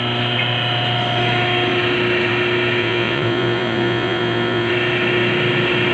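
Electric hydraulic power unit running: its motor and pump give a steady hum with a high whine as they push oil into a rebuilt hydraulic cylinder under test, extending the rod.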